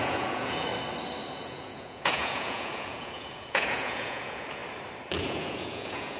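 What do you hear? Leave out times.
Badminton racket hitting the shuttlecock during a doubles rally.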